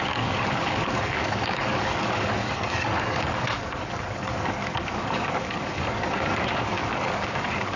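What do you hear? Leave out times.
O scale toy train cars on Lionel trucks rolling along metal track, a steady clatter of wheels with sharp clicks over the rail joints, fading as the train moves away.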